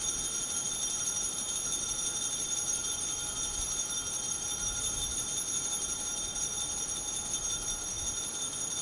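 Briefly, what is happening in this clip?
Altar bell ringing continuously at the elevation of the consecrated host.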